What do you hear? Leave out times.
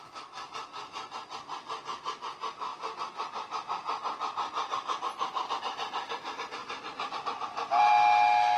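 Model steam locomotive's DCC sound decoder (SWD A4 sound file) through a bass-enhanced speaker: steady rhythmic chuffing that grows louder as the loco approaches.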